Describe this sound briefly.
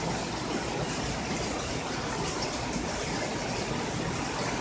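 Steady rain falling on tree foliage, an even hiss, with scattered sharp taps of drops landing close by.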